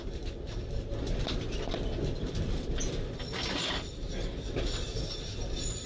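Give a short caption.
V3A tram running along the rails with a steady low rumble of wheels and running gear, broken by occasional sharp knocks.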